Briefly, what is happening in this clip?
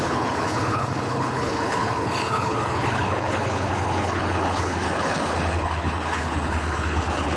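A freight train of tank cars rolling past at close range: a steady rumble of steel wheels on the rails, with short high squeals from the wheels now and then.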